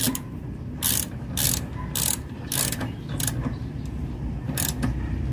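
Socket ratchet wrench clicking in short bursts, about two a second, as the coolant reservoir's mounting bolt is tightened. The clicking stops about four and a half seconds in.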